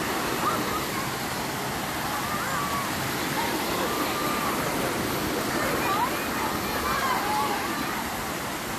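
Steady rush of water running and splashing down a sloping slab of bare rock in a shallow mountain stream, with faint distant voices of people playing in the water over it.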